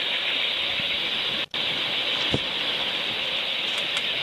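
A steady, even hiss with a momentary cut-out about one and a half seconds in.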